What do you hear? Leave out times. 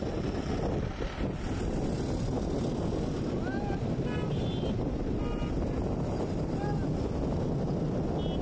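Steady noise of a long convoy of SUVs and jeeps driving past on a highway, heavily buffeted by wind on the microphone.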